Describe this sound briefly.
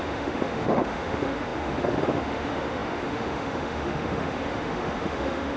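Steady rush of wind and churning water on the open deck of a large car ferry under way, its wake foaming behind the stern, with a faint steady hum from the ship.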